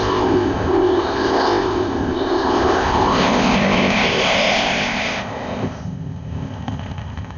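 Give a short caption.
Twin-turbocharged 2019 Ford Mustang GT's 5.0-litre V8 revving up and down several times while its rear tyres spin in a burnout.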